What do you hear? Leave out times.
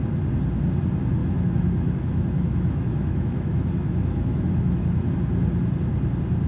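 Steady low rumble of a ship's machinery with a faint constant hum, unchanging throughout.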